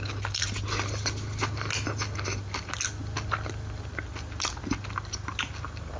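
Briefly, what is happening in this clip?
Close-up crunching and chewing of toasted bread topped with cheese and a radish slice: crisp crunches scattered throughout.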